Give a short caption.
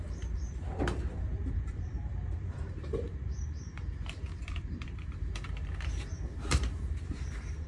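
Light clicks and knocks of cables, plugs and a charger being handled and set down, a couple of them sharper, over a low steady hum.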